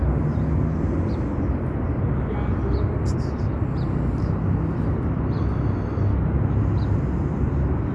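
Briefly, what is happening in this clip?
Steady low outdoor background rumble, with brief faint high chirps of small birds scattered through it.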